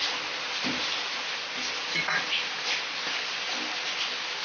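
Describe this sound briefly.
Steel spoon stirring milk in a stainless-steel pot, with a few light clinks of the spoon against the pot.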